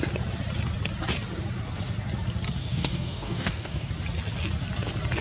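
A steady high-pitched insect drone, with scattered soft ticks and rustles and a low rumble underneath.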